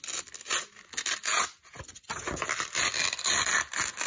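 Brown paper torn slowly by hand: a run of short, irregular rips and crackles that come thicker and louder from about halfway.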